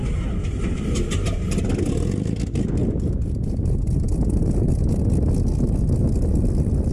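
Cessna 182T's six-cylinder Lycoming engine running on the ground, heard from an exterior camera under the fuselage as a loud, steady, rough rumble with heavy wind buffeting on the microphone. It cuts off abruptly near the end.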